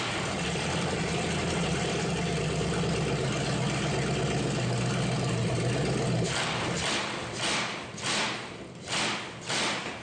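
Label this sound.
V8 engine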